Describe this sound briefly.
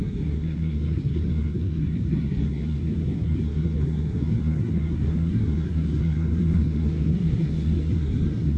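Combine harvester running in the field: a steady low engine and machinery drone that grows slowly louder as the machine comes closer.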